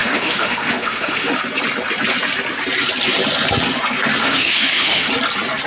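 Water running and splashing onto a wet concrete floor as someone washes their face by hand at a water container. It is a steady rush that swells about four and a half seconds in.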